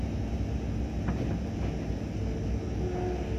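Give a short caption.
Ship engine machinery running with a steady low rumble and a faint steady hum, with a few faint ticks.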